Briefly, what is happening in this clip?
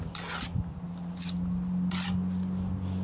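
Steel trowel scraping and clinking against a brick as mortar is buttered onto it.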